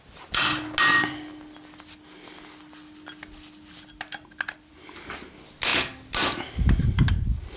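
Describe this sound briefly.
Hand hammer striking a hot chisel held on a red-hot square steel bar on an anvil, splitting the bar.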